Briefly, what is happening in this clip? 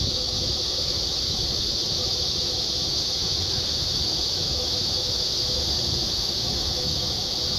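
Steady high-pitched drone of a cicada chorus in the trees.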